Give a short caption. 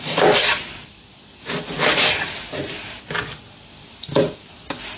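Kitchen knife chopping a tomato on a plastic cutting board: irregular knocks of the blade on the board.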